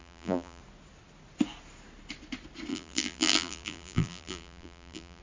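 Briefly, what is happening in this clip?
Scattered light clicks, ticks and scrapes of hard plastic Dyson cyclone parts and a screwdriver being handled and pressed together.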